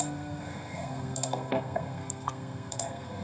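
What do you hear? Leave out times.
Computer mouse clicking: several short, sharp clicks, some in quick pairs, over a faint steady hum.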